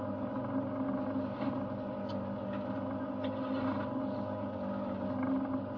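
Yamaha outboard motor of a small lobster boat running steadily, a constant engine hum with no change in pitch, with a few faint clicks over it.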